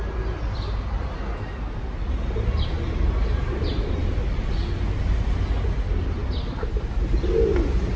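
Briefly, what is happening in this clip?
Birds chirping over and over.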